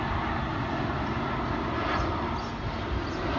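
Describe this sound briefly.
Jet airliner passing low overhead, its engines a broad rushing noise that grows slowly louder.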